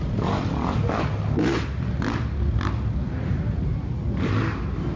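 Engines of slow street traffic and motorbikes running in a steady low rumble, with five short loud bursts of noise over it.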